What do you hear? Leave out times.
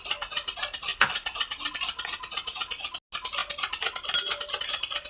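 Small homemade steam engine running steadily at speed: a rapid, even clatter from its piston and crank.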